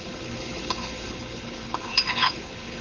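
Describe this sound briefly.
Chopped garlic, ginger and onion sizzling gently in hot oil in a stainless steel pot, a steady quiet frying hiss. A few light clicks of a metal spoon against the bowl and pot come through it.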